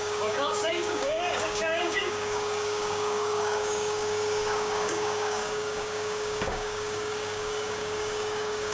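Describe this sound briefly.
A 20-year-old Numatic Henry tub vacuum cleaner running steadily with a constant whine.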